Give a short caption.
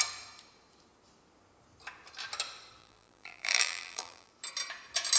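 Metal engine-mount adapter brackets and their bolts clinking and clanking against a steel chassis frame as they are set in place and fitted, in a dozen or so separate knocks.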